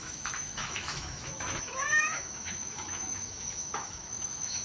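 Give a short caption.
Steady high-pitched drone of insects calling, with two held tones.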